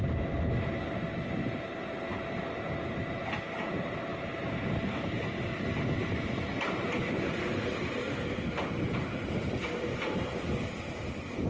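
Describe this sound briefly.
Gakunan Railway electric train running.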